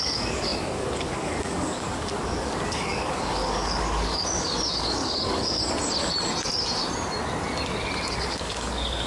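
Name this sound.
deer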